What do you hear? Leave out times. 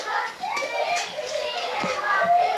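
Young children's voices chattering and calling out as they play.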